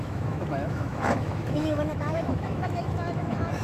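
Motorboat engine running with a steady low hum, with wind buffeting the microphone and water washing around the inflatable banana boat. One brief knock or splash comes about a second in.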